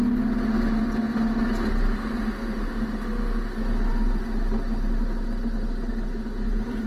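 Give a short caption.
Car driving, heard from a microphone inside the front wheel well.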